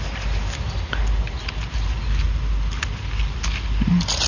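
Strawberry leaves and stems rustling, with small scattered clicks, as a ripe strawberry is gripped and picked by hand, over a steady low rumble. A burst of louder, crackly rustling comes near the end.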